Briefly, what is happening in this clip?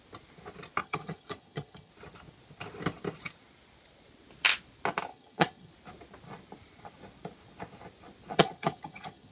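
Screws being undone with a hand screwdriver from the bottom panel of a Roland PR-100 sequencer. The tool, the loose screws and the case give irregular clicks and taps against the panel and the wooden workbench, some of them sharp.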